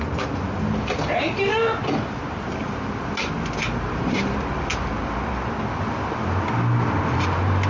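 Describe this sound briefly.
Scattered knocks and clicks over a steady background.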